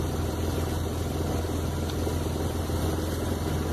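An engine running steadily at idle, an even low hum that does not change.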